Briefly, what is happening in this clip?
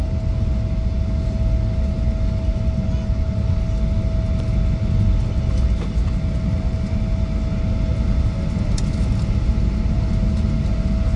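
Boeing 777-200ER cabin noise during the landing rollout: a loud, steady roar of engines and airflow heard from inside the cabin, with a steady whine above it.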